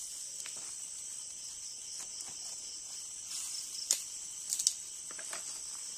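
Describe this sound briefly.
Steady high-pitched chorus of night insects.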